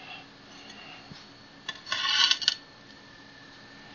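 Hands working a glass sheet against the rubber edge-trim seal of a PC side-panel frame: one short scraping rub, under a second long, about two seconds in, with a few light clicks over faint room tone.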